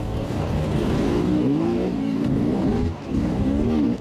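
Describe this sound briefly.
Enduro dirt bike engine heard on board as it is ridden over a trail, revving up and down over and over with the throttle, its pitch constantly rising and falling.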